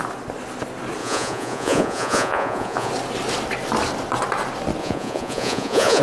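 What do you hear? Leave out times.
Nylon rifle bag being handled and folded closed.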